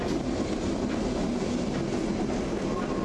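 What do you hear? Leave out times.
Manx Electric Railway tramcar running along the track, heard from inside the car: a loud, steady rolling noise of the wheels on the rails.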